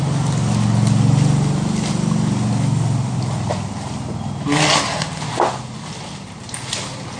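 A motor vehicle's engine hum passing by, swelling over the first second or two and fading away by about four seconds in. A short rustle near five seconds and a sharp knock just after.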